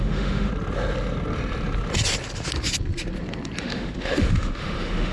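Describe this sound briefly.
Mountain bike rolling along a dirt singletrack: a steady tyre-and-wind rumble.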